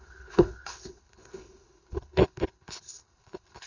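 Cardboard album packaging and photocards being handled on a table: a sharp tap a little over half a second in, then a few faint taps and rustles.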